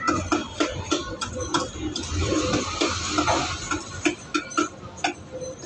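Rock pigeon pecking rice and seed from a bowl: irregular sharp taps and clicks of its beak on the grain and the bowl, a few a second, with a denser rustle of grain partway through.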